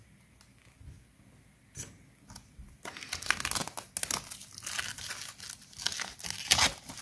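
Clear cellophane shrink-wrap being torn and peeled off a CD jewel case, crinkling. A few light clicks at first, then dense, irregular crackling from about two and a half seconds in.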